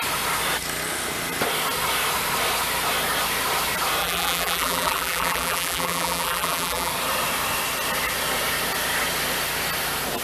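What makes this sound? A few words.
pressure washer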